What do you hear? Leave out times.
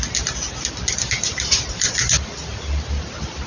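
Light clicks and taps of a metal fork and spice containers against a plate as spices are added to seasoned flour.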